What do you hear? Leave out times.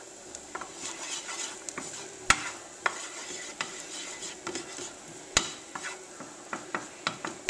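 Wooden spoon stirring and scraping minced ginger around a nonstick frying pan, with a light sizzle of the ginger sautéing.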